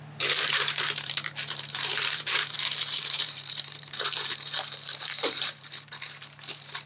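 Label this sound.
snack bag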